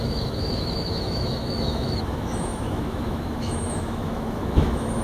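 A steady low rumble, with a thin high whine that stops about one and a half seconds in, three short high chirps spaced about a second apart, and a single click near the end.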